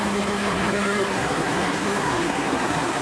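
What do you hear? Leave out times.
Small light helicopter flying past overhead: a steady rotor-and-engine drone whose pitch shifts slowly as it moves across the sky, over the hiss of rain.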